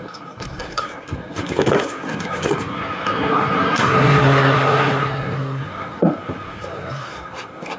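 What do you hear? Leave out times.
Caterpillar leather work boot being handled on a wooden workbench: scattered knocks and scrapes as it is turned and set down.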